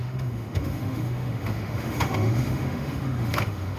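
Soft dough being stretched and slapped down on a floured wooden board, a few sharp slaps a second or so apart, over a steady low hum.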